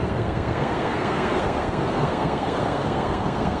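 Baltic Sea surf washing steadily onto a sandy beach, with wind blowing across the microphone.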